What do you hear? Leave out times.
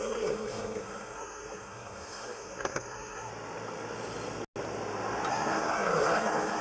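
A sewer inspection camera's push cable being pulled back out of the line by hand, with scattered clicks and scrapes.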